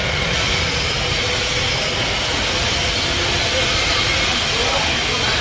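Small DC motor of a homemade toy tractor whirring steadily, with its bottle-cap wheels rolling over a wooden floor.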